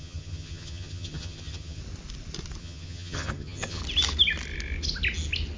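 Birds chirping: a few short calls about three and a half to four and a half seconds in. A low rumble comes up about halfway through, with scattered faint clicks.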